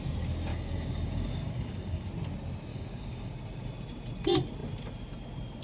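Car cabin noise while driving slowly: a steady low rumble from engine and tyres, with faint ticks from rain on the glass. About two-thirds of the way through comes one brief, louder sound.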